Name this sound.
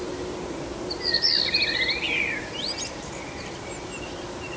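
birds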